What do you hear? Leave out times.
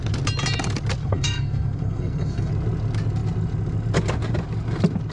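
Boat's outboard motor running steadily at trolling speed as a low hum.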